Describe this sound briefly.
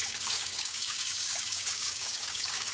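Kitchen faucet running a steady stream of water onto soaked chickpeas in a stainless steel mesh colander, with hands turning the chickpeas under the stream. Faint clicks sound through the splashing.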